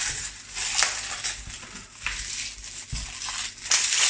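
Thin plastic wrap crinkling and rustling as it is pulled off a pizza, in a run of irregular bursts that are loudest near the end.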